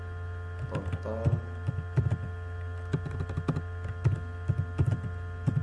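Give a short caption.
Computer keyboard keys clicking in bursts of typing over a loud, steady electrical hum.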